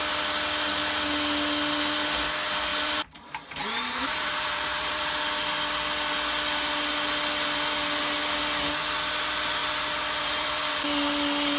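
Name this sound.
drill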